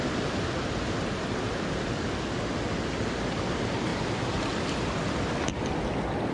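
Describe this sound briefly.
A rain-swollen mountain stream rushing steadily over rocks, a dense, unbroken wash of water noise.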